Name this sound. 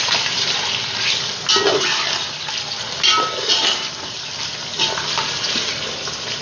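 frying meat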